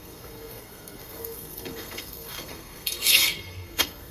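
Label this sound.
kitchen utensils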